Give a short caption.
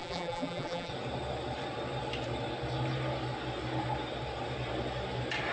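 A stove burner heating a pan of coconut-milk chicken soup: a steady low rushing noise.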